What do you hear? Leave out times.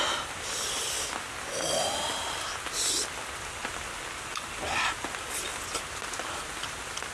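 Close-up eating sounds of a man eating turtle and fish meat with his fingers: wet smacking and chewing.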